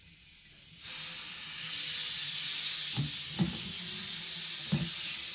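Compressed air hissing steadily from an air hose as a tyre is inflated to seat its bead on the rim. The hiss starts about half a second in, with a few soft knocks along the way.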